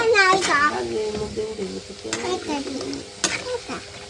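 Snack pellets (fryums) sizzling as they fry in hot oil in an iron wok, stirred with a steel ladle, with a sharp click of the ladle against the pan near the end. A voice sounds over it in the first second.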